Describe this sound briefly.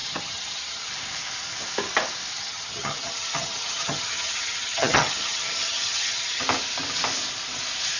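Liver, onions and freshly added chopped tomatoes sizzling in a metal pot while a wooden spoon stirs them, scraping and knocking against the pot.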